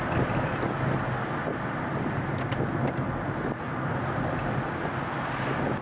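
Steady cabin noise of a taxi being driven, the road and engine sound heard from the back seat, with a low, even hum underneath.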